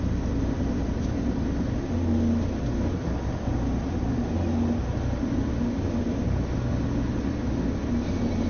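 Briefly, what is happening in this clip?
Heavy diesel engine of the lifting machine running steadily under load while it hoists and lowers a framed truss roof section. It holds a constant low engine note throughout.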